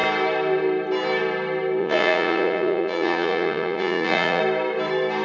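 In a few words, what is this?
church bell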